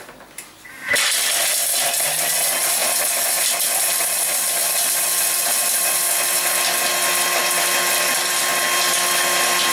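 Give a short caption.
Thermomix TM31 food processor running at top speed (speed 10), its blade grinding frozen Toffifee sweets to a powder.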